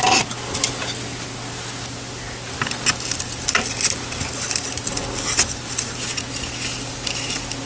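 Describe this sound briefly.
Diecast metal toy car being handled and prodded with a thin metal tool: scattered small metallic clicks and scrapes.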